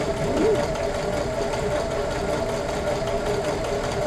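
A 1970s Kenmore 158.1941 all-metal sewing machine running steadily as it sews a rickrack stretch stitch, a steady motor hum. Its built-in cams feed the fabric forward and back.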